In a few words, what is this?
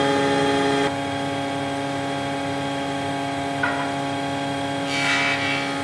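surface planer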